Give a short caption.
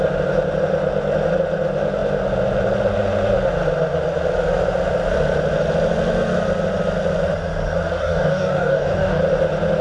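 Blade 350QX quadcopter's electric motors and propellers whirring steadily, heard close up from the GoPro mounted on the airframe.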